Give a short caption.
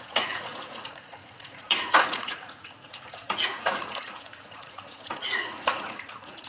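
Metal spoon scraping and clinking against a metal kadai while stirring chunks of beef heart and kidney as they fry in masala, about eight strokes at uneven gaps over a steady hiss.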